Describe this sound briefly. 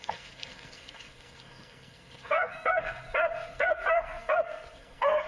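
Field-trial beagles barking on a rabbit's scent trail.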